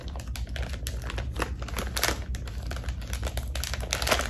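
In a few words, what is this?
plastic packaging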